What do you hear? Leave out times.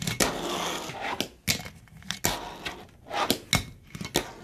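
Fingerboard being skated on a tabletop: wheels rolling in stretches, broken by many sharp clacks as the small deck pops and lands.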